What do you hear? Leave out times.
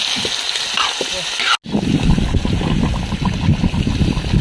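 Raw chicken pieces frying in a large iron kadhai: a steady sizzle with the steel ladle scraping and clicking against the pan as they are stirred.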